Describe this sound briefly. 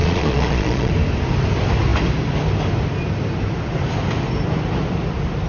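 Passenger train coaches rolling past on the track.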